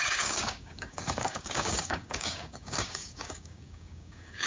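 Tramontina pocket knife blade slicing through a paper receipt held in the hand, testing the factory edge: a long hissing slice at the start, a run of small crackling cuts and paper rustles, then a second long slice near the end. The factory edge cuts the paper fairly well.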